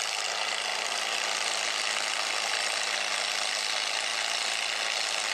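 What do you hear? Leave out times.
Antique Farmall tractor's engine running flat out under load while pulling a weight-transfer sled: a loud, steady pitched note.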